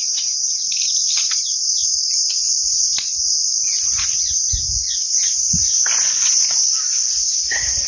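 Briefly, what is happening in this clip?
A steady, high-pitched insect chorus drones on without a break.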